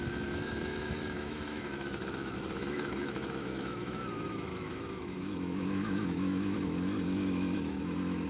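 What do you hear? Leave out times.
Dirt bike engine running under light, steady throttle, its pitch wavering up and down.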